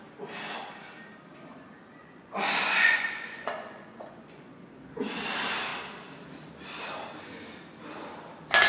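A man breathing hard while pressing heavy dumbbells overhead, with three loud, forceful exhalations a few seconds apart and a sharper one near the end.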